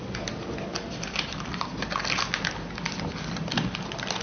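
Baking parchment paper crinkling and rustling as a paper-wrapped pastry rose is pushed into a muffin tin cell and the paper is pressed around it: faint, irregular little crackles.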